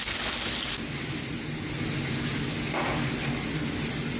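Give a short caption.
Masala-marinated kingfish steaks sizzling as they fry in hot oil in a pan.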